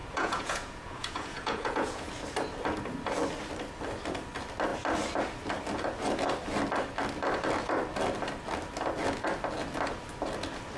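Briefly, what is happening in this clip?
Hand screwdriver turning an outlet's mounting screws into a plastic electrical box: a run of small, irregular metal clicks and scrapes.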